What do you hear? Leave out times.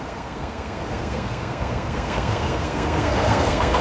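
Sydney Trains Tangara electric train passing over the railway viaduct.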